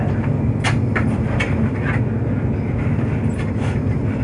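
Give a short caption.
Wolf pup suckling from a milk bottle: scattered soft clicks and smacks at an uneven pace, over a steady low hum.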